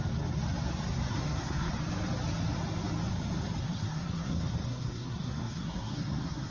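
Steady low rumbling noise with a fainter hiss over it, unbroken throughout.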